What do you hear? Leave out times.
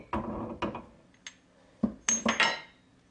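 Steel wheel hub clinking and knocking against the shop press's metal bed and tooling as it is handled and lifted out.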